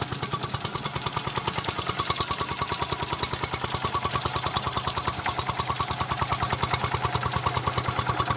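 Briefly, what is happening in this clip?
Petter M pear-top single-cylinder stationary engine running steadily with a rapid, even beat, belt-driving a lighting-set generator.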